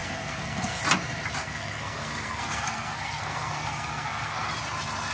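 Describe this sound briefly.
Gas welding torch flame hissing steadily while welding a filler rod onto rusted chassis steel, with a few sharp clicks.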